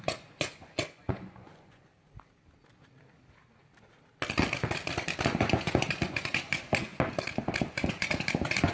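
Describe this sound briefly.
Paintball markers firing.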